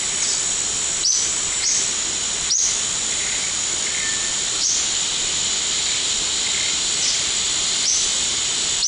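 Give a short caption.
Tropical outdoor ambience: a steady high insect drone.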